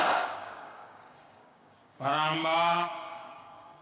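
A large crowd cheering and shouting, dying away over the first second or so. About two seconds in, a man calls out a drawn-out chanted phrase into a microphone.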